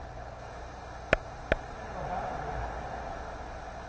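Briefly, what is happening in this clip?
Sea water sloshing and lapping around a kayak inside a sea cave, a steady wash of noise. Five sharp clicks cut through it.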